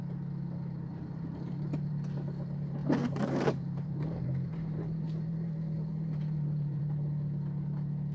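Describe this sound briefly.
Car engine idling with a steady low hum heard from inside the cabin, while the windshield wipers sweep the rain-wet glass on an intermittent setting.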